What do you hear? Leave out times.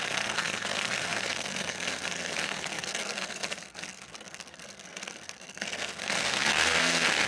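An engine running and revving up and down several times over a loud hiss.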